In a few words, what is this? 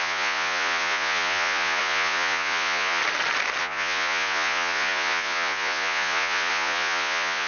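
applause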